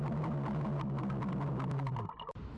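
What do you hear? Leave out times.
A man burping underwater, heard through the water.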